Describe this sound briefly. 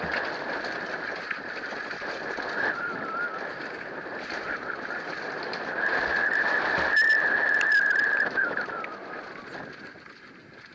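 Mountain bike descending a dirt trail at speed: a continuous rush of tyre and trail noise and wind, under a steady high whine that wavers with speed.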